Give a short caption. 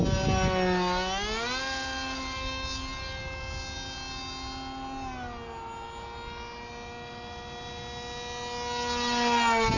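Small foam RC YF-23 model's electric motor and propeller whining in flight, the pitch sliding up and down with throttle and fly-bys.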